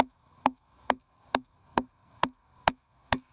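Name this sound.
stone pounding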